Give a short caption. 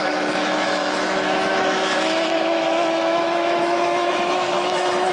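Classic racing motorboat engine running hard at high revs.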